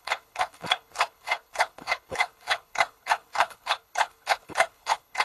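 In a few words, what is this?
ticking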